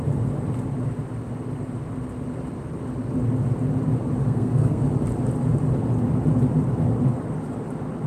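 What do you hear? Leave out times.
Car driving, heard from inside the cabin.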